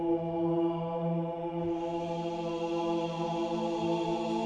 Visual Arts Building, Iowa City, IA, USA - Voice Installation
Here is a recording of a voice piece that took place at the Drewelowe Gallery in the Visual Arts Building. This recording was recorded on a Tascam DR-100MKIII
3 April 2019, 13:45